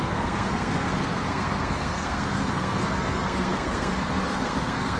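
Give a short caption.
Steady road-traffic noise: an even noise with a faint low hum running under it.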